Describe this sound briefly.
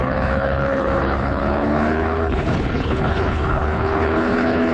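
Yamaha R1 inline-four engine at full track pace.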